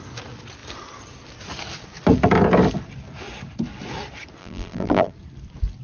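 Jump-starter alligator clamps being handled and clipped onto a car battery's terminals: a rough rubbing scrape about two seconds in, a shorter one near the end, and small clicks between.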